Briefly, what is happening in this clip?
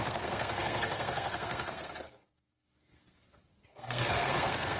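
Elgin Prátika electric sewing machine stitching through fabric in three runs.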